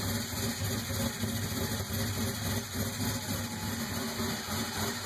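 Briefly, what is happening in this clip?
Twin-turbo Ford Mustang 4.6-litre two-valve V8 with MMR Stage 3 turbo cams idling steadily, its exhaust note pulsing rapidly and unevenly.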